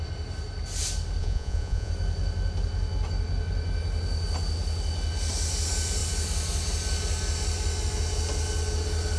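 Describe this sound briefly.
Diesel freight locomotive in Rumo livery running under load with a low rhythmic throb, growing steadily louder as it draws close and passes below.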